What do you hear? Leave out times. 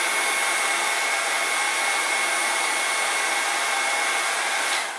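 Black & Decker heat gun blowing steadily, its fan giving an even high whine over the rush of air.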